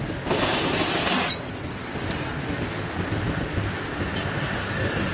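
Three-roll sheet-metal rolling machine turning, its steel rollers rumbling as a flat steel sheet is drawn through and bent into a curve. A louder rushing, scraping noise lasts about a second near the start.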